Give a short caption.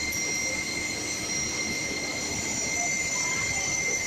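Steady factory-floor machinery noise, a constant din with several unbroken high-pitched whines over it, from the machine-shop equipment around an automated servo-driven handling cell.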